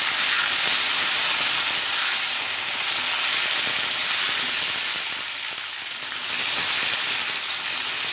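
Potato and yam chunks sizzling as they fry in hot oil in an aluminium kadai, stirred with a metal spatula. The sizzle is steady, easing briefly a little past halfway.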